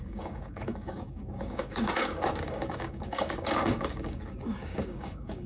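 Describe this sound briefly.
Rigid clear plastic food clamshell crackling and clicking as it is handled and opened, in an irregular string of sharp clicks and crinkles.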